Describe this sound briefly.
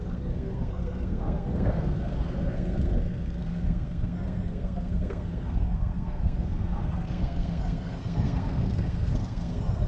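An engine running steadily with a low, even hum, with men's voices talking over it now and then.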